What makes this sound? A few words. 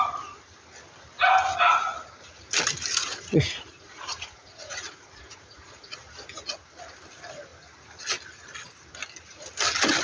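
dog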